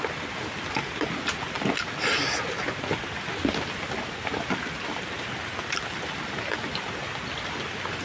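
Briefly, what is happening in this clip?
Close-up eating sounds of a person eating with the hands: chewing.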